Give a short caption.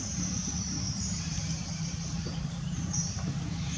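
Outdoor ambience.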